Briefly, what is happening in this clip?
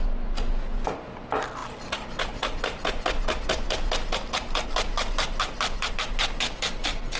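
Chef's knife slicing a halved onion into thin strips on a wooden cutting board.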